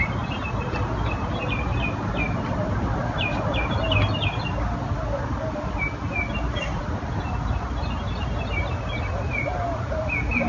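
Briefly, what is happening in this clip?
Birds chirping outdoors in quick runs of short high notes throughout, over steady low background noise.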